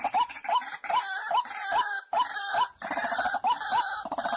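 White-breasted waterhen calling: a steady run of short repeated notes, two to three a second, overlaid with harsh croaking "ruak ruak" calls.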